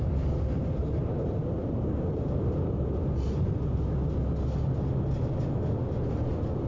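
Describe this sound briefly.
NGT8B low-floor articulated tram under way, heard from inside: a steady running rumble of motors and wheels on the rails, with a few short clacks.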